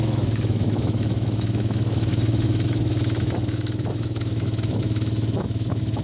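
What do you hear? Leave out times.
Polaris Sportsman 500 ATV's single-cylinder four-stroke engine running at low, steady speed while it is ridden.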